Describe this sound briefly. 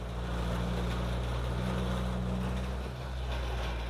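John Deere Gator XUV 825i utility vehicle's three-cylinder gasoline engine running steadily as it drives towing the coop.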